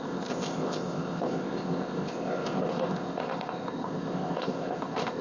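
Lid of an instant noodle cup being peeled back, with scattered short crinkling clicks that bunch together in the second half, over a steady low hum.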